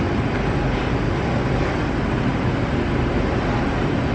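Small gas torch burning with a steady rushing noise as it heats an enamelled bead on a mandrel, with a single sharp click right at the end.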